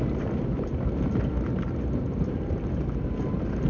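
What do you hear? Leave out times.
4x4 vehicle driving slowly over a dirt off-road track, its engine running steadily at low revs.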